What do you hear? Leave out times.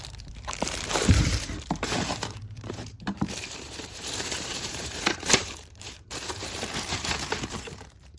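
Cardboard box and paper packaging being handled and opened by hand.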